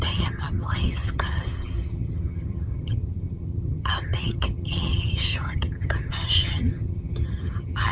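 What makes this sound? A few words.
whispering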